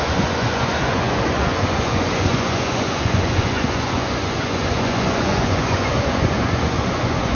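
Surf breaking steadily on a sandy beach, mixed with wind buffeting the microphone in a low, uneven rumble.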